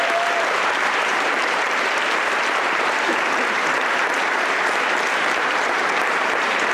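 Large audience applauding, a steady, loud clapping.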